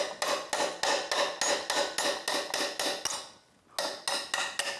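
Hammer tapping a steel punch against the woodruff key on an outboard lower unit's drive shaft: a steady run of about three sharp metallic taps a second, each ringing briefly, a short pause a little past three seconds in, then four more taps. The taps are driving the key round until it rotates out of its slot in the shaft.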